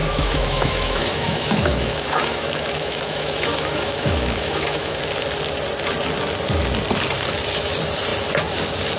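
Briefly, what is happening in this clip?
Fried rice and Chinese kale sizzling in a hot pan while a spatula stirs and tosses it, with frequent short clicks and scrapes of the spatula against the pan.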